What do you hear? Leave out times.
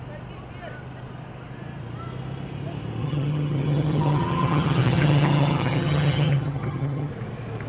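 A motor vehicle passing.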